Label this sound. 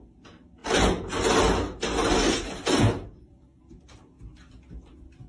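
door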